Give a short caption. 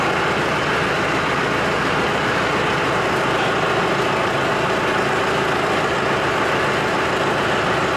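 Tractor loader engine running steadily at a constant speed while its forks lift and tilt a fiberglass truck hood.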